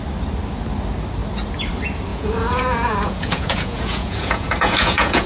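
A short, wavering animal call about two seconds in, followed by several sharp clicks near the end.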